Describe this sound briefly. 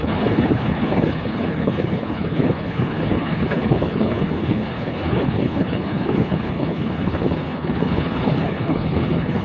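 Wind buffeting the microphone over the steady running noise of a rail maintenance vehicle travelling along the track.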